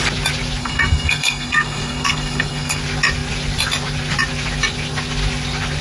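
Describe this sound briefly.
Metal tongs clinking against a glass baking dish and a ceramic plate as fried cauliflower florets are lifted out and set down.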